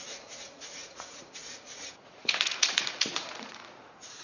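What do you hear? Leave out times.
Aerosol can of black spray paint hissing in many short bursts.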